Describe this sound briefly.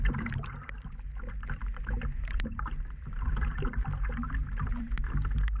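Water sloshing and rushing against an underwater action camera, with a constant low rumble. In the long middle stretch many sharp splashes and knocks come over the rumble as the water breaks at the surface.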